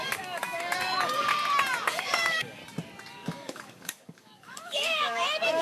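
Overlapping voices of softball players and spectators calling out and chattering. The voices drop away about two and a half seconds in, a single sharp knock comes about a second and a half later, and voices rise again near the end.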